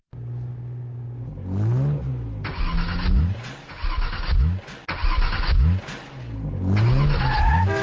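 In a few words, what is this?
car engine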